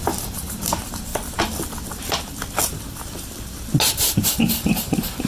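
Guinea pigs munching leafy greens: faint, irregular crisp chewing clicks and leaf tearing, busier and louder from about three and a half seconds in.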